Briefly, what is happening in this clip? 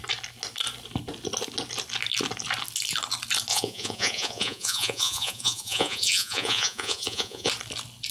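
Close-up crunching and chewing of a crisp fried cheese ball.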